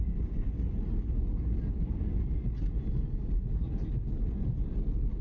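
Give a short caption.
Steady low rumble inside an airliner cabin as the plane rolls along the runway after touchdown: engine and rolling noise heard through the fuselage.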